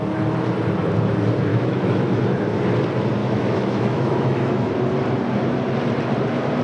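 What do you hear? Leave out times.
A pack of dirt-track street stock race cars, their V8 engines running together around the oval. Several engines overlap, their pitch rising and falling as the cars lap and pass.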